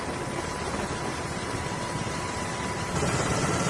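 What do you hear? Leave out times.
Steady helicopter noise, as heard from aboard the aircraft, with a faint high whine.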